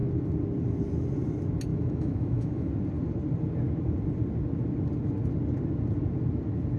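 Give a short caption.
Airliner cabin noise heard from a window seat over the wing during descent with the flaps extended: jet engines and rushing air make a loud, even, low drone.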